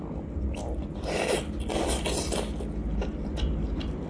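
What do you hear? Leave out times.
Metal spoon clinking and scraping against a ceramic bowl as the last noodles are gathered, with close-miked chewing and crunching between the clinks.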